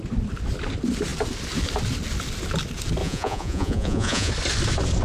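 Water slapping against a small boat's hull with wind rumbling on the microphone, over short knocks and rustles as a caught fish is wrapped in a cloth and unhooked. A louder rushing hiss swells about four seconds in and fades about a second later.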